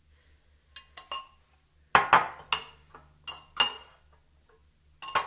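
A metal whisk clinking and scraping against glass bowls as chopped vegetables are tipped and scraped from a small glass bowl into a larger one: a string of separate light clinks, the loudest about two seconds in and again near the end.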